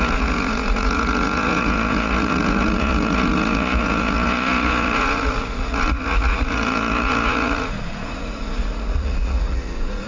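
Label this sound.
dirt bike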